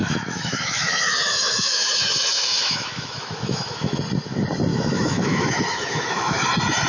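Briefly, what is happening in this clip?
Turbine engine of an RC model jet, the Aviation Design Diamond, making fast low passes.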